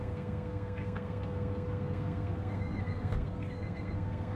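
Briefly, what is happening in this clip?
Battered dory fish pieces going into a wok of hot oil and sizzling, with a few crackles, over a steady low rumble.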